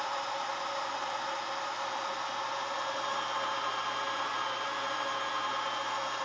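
Milky Plant plant-milk maker's motor running steadily through its brewing cycle, blending soaked cashews with water: a loud, even whir at a constant pitch.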